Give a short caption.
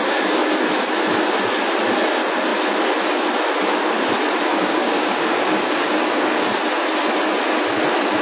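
Glass bottle washing machine running, its water jets spraying hard inside the wash chamber onto upturned glass bottles: a loud, steady hiss of water.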